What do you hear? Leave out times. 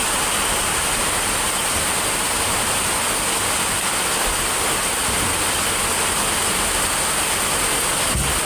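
Heavy rain falling, a steady even hiss.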